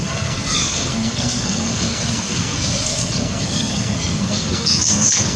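Newborn macaque infant giving a faint high squeak about a second in, then a few short, loud, shrill squeals near the end.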